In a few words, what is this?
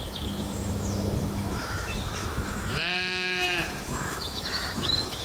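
sheep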